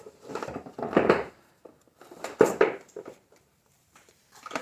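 A wire being pulled by hand through the gap behind a plastic inner fender liner: irregular bouts of rustling and scraping, with a sharp click about two and a half seconds in.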